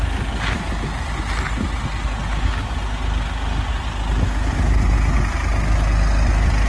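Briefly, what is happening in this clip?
Suzuki Multicab's K6A 658 cc three-cylinder engine idling steadily.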